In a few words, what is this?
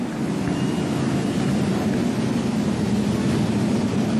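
race car engine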